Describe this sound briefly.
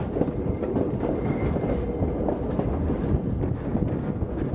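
Passenger train rolling along the track, heard from an open-air car: a steady loud rumble of the wheels on the rails with rapid clicking throughout.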